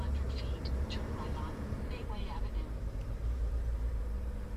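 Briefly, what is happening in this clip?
Semi truck's diesel engine running with a steady low rumble as the tractor-trailer rolls slowly.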